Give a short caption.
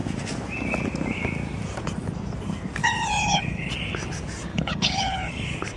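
Domestic cats meowing up close.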